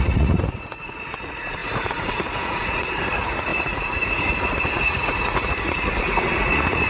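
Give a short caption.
Road and tyre noise inside a moving car, running steadily.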